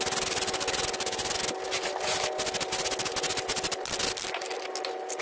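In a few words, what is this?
spray can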